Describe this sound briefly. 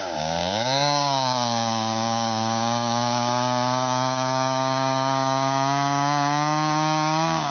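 Two-stroke petrol chainsaw revving up to full throttle and cutting through logs, its pitch sagging briefly under load.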